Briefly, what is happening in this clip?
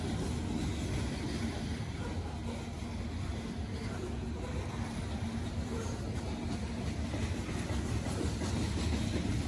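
Loaded CSX coal hopper cars rolling past.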